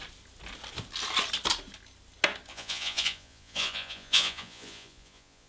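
Small items on a wall shelf being handled, picked up and set down, with several sharp knocks and clatters over a low hum that stops about four and a half seconds in.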